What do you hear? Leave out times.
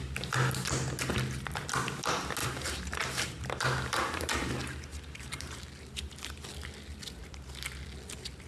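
Glossy slime being mixed with putty and kneaded by hand, giving wet crackles and clicky pops as air pockets squeeze out. The crackling comes in bursts.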